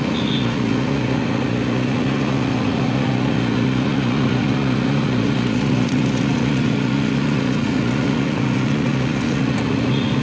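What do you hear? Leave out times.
Sugarcane juice crusher's motor running steadily with an even hum, its rollers turning.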